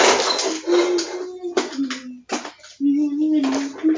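A child's voice making drawn-out, wordless vocal sounds in short held phrases. A loud clatter comes right at the start.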